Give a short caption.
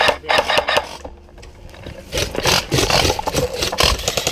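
Airsoft electric guns firing: irregular single shots and clicks.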